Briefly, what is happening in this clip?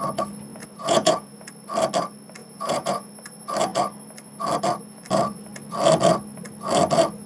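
MN-80 lathe running at its lowest speed with a steady hum.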